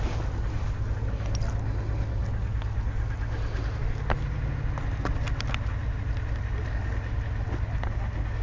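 A steady low rumble runs under the whole stretch, with a few faint, sharp clicks scattered through it.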